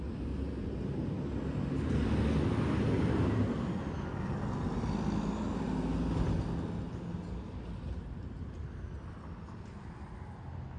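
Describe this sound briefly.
Semi-trailer truck passing through the intersection ahead.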